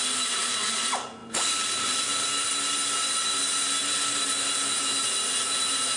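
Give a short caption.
Die grinder with a long-shank carbide burr cutting into the exhaust port roof of a KMJ 345cc big-block Chevy cylinder head, shaping the port from square toward round.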